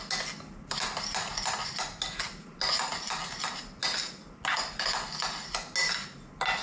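A utensil clinking and scraping against a bowl in quick repeated strokes, about three to four a second, as dry seasonings (garlic salt, sugar, MSG) are stirred together.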